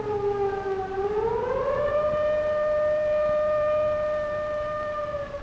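A siren sounding one long wail. It starts suddenly, dips slightly, rises in pitch about half a second in, then holds a steady tone until it cuts off just before the end.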